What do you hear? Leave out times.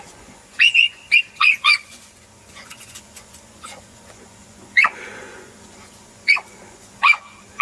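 Podenco hound yelping: short, high-pitched barks, some single and some in quick runs of several, on and off.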